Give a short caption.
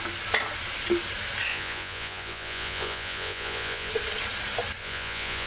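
Chicken pieces sizzling steadily as they sauté in oil in a wok, with a few small clicks.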